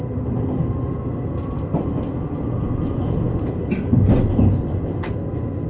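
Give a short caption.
Inside the compartment of a JR Kyushu 787 series electric train pulling out of the station: a steady low rumble of the running train.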